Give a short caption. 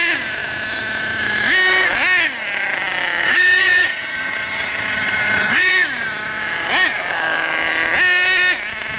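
HPI Savage X's F4.6 nitro engine, driven in repeated short bursts of throttle, each surge rising and falling in pitch, with a steadier buzz between them, during break-in of the new engine.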